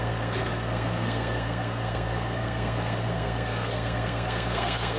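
Steady hum of room air conditioners and fans running, with brief rustling of handled packaging a few times, loudest near the end.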